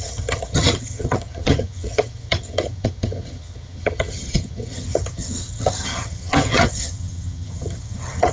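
Handling noise of cables and amp gear being wrapped up and packed: scattered clicks, knocks and rubbing, with a sharper knock about six and a half seconds in, over a steady low hum.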